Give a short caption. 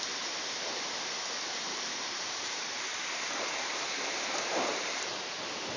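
Steady rain falling during a thunderstorm.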